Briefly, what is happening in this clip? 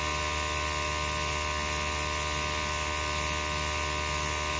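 Steady electrical hum with many overtones, unchanging in pitch and level.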